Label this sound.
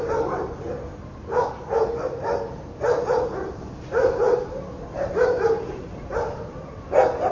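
dog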